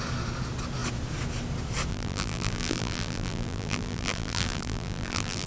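Mechanical pencil scratching on paper in short, irregular strokes while sketching, faint, over a low steady hum.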